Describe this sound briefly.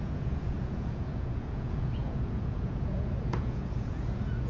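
Steady low machine hum.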